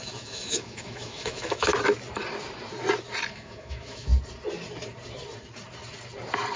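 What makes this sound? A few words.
shop vac parts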